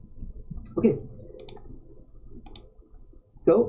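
A few light, sharp clicks, about a second apart, between short spoken words.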